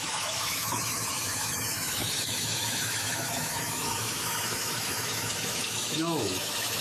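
Kitchen tap running steadily, its stream splashing onto ice in a glass bowl.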